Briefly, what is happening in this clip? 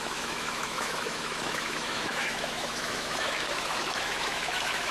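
Shallow, rocky woodland creek trickling and babbling over stones, a steady wash of running water.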